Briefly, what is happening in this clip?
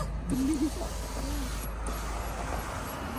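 Car moving slowly, with a steady engine and road rumble.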